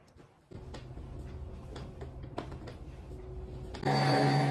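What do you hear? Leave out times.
Household items being handled.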